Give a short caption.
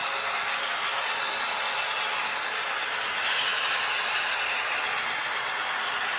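HO scale model trains running on the track.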